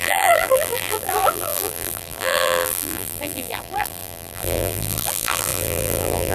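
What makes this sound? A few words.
vehicle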